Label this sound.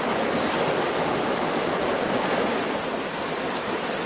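stream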